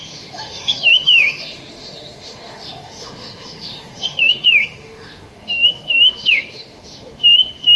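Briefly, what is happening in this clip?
Common iora singing.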